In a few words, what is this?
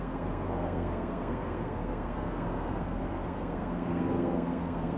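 light aircraft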